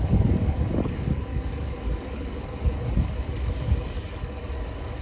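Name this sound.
vehicle engine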